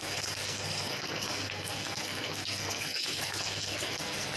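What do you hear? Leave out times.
Battered stuffed chillies deep-frying in hot oil in a steel kadhai: a steady sizzle full of small pops and crackles. A few sharper taps come from the steel slotted spoon in the pan.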